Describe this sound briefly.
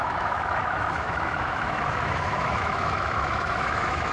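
Steady running noise of model trains on an exhibition layout, mixed with the general din of the exhibition hall.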